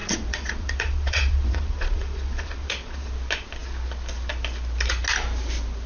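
Small irregular clicks and scrapes of a screwdriver tip working the screws of a plastic power strip's cable clamp. A low steady hum sits underneath and stops near the end.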